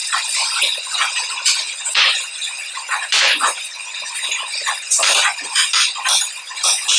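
Forks clinking and scraping against plates of spaghetti: irregular light clicks and taps, a few louder ones along the way.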